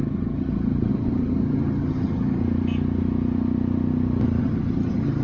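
Yamaha R15 V3's single-cylinder engine running steadily at low revs in slow stop-and-go traffic, with little wind noise on the helmet-mounted mic.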